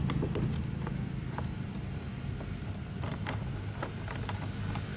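Screwdriver turning a screw out of a motorbike's plastic leg shield: scattered small clicks and creaks over a low steady hum.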